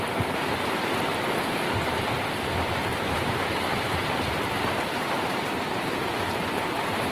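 Steady rain falling, an even unbroken hiss of heavy rainfall.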